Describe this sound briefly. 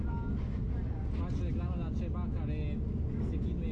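Interior of a Malaxa diesel railcar under way: a loud, steady low rumble of engine and running gear, with occasional knocks from the track and people talking over it.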